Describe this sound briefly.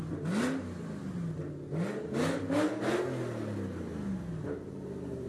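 Volvo S80's naturally aspirated 4.4-litre B8444S V8 revved repeatedly through its exhaust, each rev rising and falling in quick blips.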